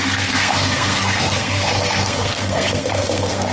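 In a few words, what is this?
pouring liquid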